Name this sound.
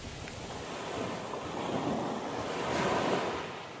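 ocean waves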